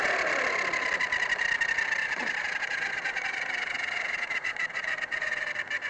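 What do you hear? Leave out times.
Electric T-Rex 500 RC helicopter winding down after landing, heard up close.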